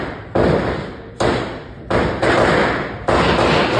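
Diwali firecrackers going off in a loud, uneven series of about eight sharp bangs, each trailing off in a short echo.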